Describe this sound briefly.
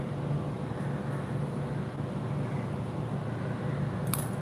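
Steady low hum and hiss of background noise.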